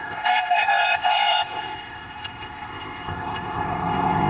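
A vehicle horn honks four times in quick succession, two short toots then two longer ones. Then the engine and tyre noise of an approaching bus grows steadily louder.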